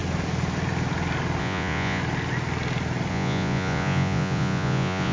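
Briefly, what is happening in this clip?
Distant city noise of Norilsk on an old reel-to-reel tape.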